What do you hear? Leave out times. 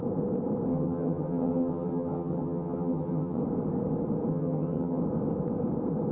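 Steady cabin drone of an Airbus A320-232 in flight, heard from a window seat by the wing: the rush of airflow mixed with the hum of its IAE V2500 engines.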